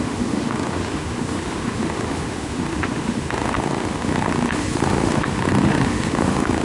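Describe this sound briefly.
Soft, continuous purring from a mother cat and her nursing orange tabby kittens.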